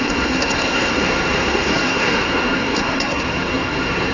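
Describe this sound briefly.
Metal bobbins and carriers of a wire harness braiding machine clinking and knocking now and then as bobbins are fitted by hand.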